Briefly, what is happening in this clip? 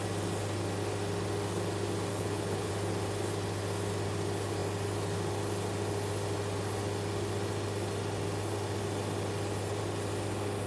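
Portable bandsaw sawmill's engine running steadily while the mill saws through a log.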